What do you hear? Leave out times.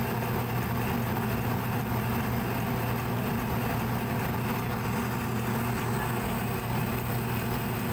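Ship's machinery running steadily: a constant loud drone with a strong low hum and a thin high whine.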